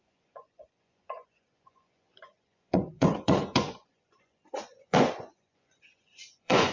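Hammer blows on the new U-joint and axle yoke clamped in a vise, metal on metal. A few faint clicks come first, then four quick sharp strikes, a single strike, and another fast run of strikes near the end, each ringing briefly.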